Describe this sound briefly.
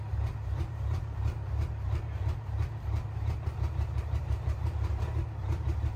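Big-rig pulling truck's diesel engine idling with a loud, deep, rapidly pulsing exhaust note as the truck creeps down off a trailer.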